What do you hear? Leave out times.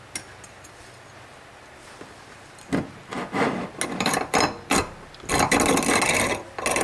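Hand-cranked piston ring filer.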